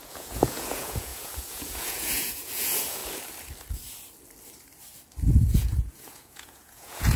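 Rustling and soft footsteps on the forest floor, with a few small clicks, then two low muffled bumps, each under a second long, in the second half.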